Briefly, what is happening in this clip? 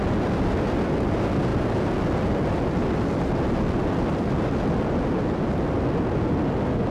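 Steady hissing rush of a waterfall.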